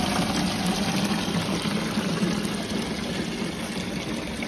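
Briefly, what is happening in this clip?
Spring water pouring from a pipe spout, first splashing into a stone trough.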